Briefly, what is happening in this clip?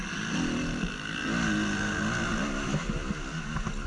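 Single-cylinder four-stroke engine of a 2014 Honda CRF 250 motocross bike, close to the helmet microphone, revving up and down again and again under hard acceleration and backing off between corners.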